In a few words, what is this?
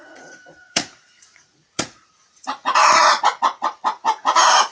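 chicken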